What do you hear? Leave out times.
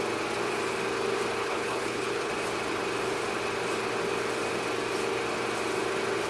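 A steady, unchanging mechanical drone with a constant hum.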